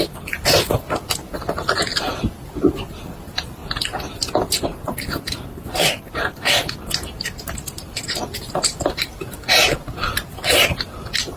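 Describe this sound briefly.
A toddler biting and chewing a piece of cooked meat held in his hands, an irregular run of short chewing and biting clicks.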